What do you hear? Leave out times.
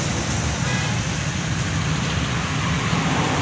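Steady roadside traffic noise.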